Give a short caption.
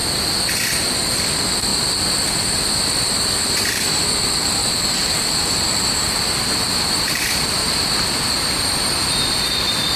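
Rainforest insects droning steadily at two high pitches.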